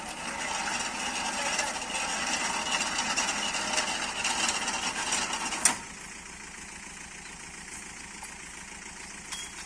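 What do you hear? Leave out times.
Borewell rig's engine running under load as it hauls up the pump's pipe column.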